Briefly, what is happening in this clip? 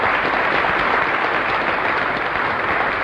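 An audience applauding steadily.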